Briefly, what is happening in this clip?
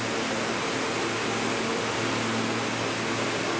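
An R160 subway car's air conditioning and auxiliary equipment running while the train stands with its doors open: a steady hum with a low drone under a constant hiss.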